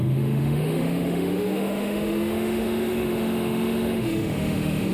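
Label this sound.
race car engine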